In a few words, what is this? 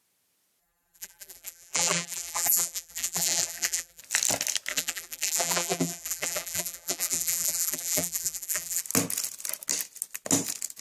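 shrink-wrap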